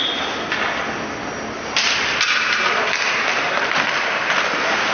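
Ice hockey play resuming from a faceoff: sharp clacks of sticks on the puck and on each other, starting about two seconds in, with skates scraping the ice and crowd murmur echoing around the rink.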